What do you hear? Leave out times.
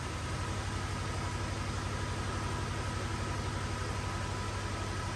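Engine of a 1994 Chevrolet S10 pickup that sat for five years, running at a steady idle just after being started.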